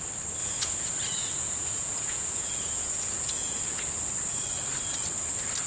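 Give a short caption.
Insects droning steadily in a high, unbroken buzz, with scattered short chirps and a few sharp clicks.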